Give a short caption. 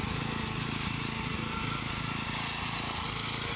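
Small gas-powered garden tiller's engine running steadily as its tines churn garden soil.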